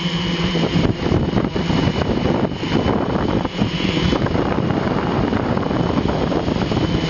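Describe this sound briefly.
Multirotor drone's electric motors and propellers running in flight, heard from the camera on board: a loud steady hum and whine over a rushing noise, the hum fading and returning a few times as the drone manoeuvres.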